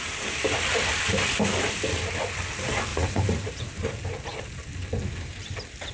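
Chili-oil sauce with soy sauce and vinegar sizzling and bubbling in a frying pan while a wooden spoon stirs it, with small scrapes and taps of the spoon against the pan. The sizzle dies down toward the end.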